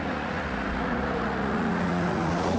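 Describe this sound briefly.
Maserati Levante Trofeo's Ferrari-built twin-turbo V8 driving past under power.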